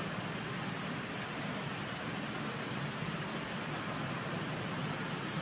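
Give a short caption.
Steady high-pitched drone of insects, one unbroken thin note held over a soft background hiss, with a few faint clicks late on.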